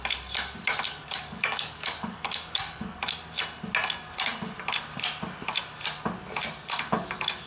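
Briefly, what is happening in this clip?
Hand-pumped hydraulic shop press being worked.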